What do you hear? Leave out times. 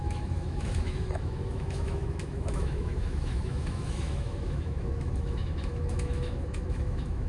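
Inside a moving BYD Alexander Dennis Enviro200EV battery-electric bus: steady low road rumble, with a faint electric drive whine that glides up and down in pitch as the bus speeds up and slows. A few short rattles and knocks come through.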